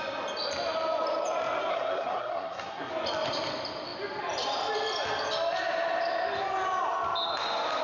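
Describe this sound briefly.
Basketball game sounds echoing in a sports hall: the ball bouncing, sneakers squeaking on the wooden court, and players' and spectators' voices.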